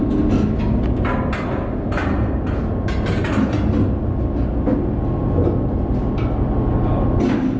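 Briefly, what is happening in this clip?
Steady loud rumble and rush of a container ship under way, heard at an open pilot door, with irregular metallic knocks and clanks from crew handling the pilot ladder fittings.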